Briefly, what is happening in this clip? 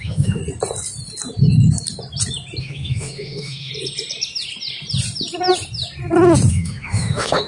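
Small songbirds singing high, rapid trills over and over, with soft footsteps through grass.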